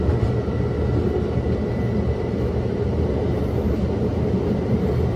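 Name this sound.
subway train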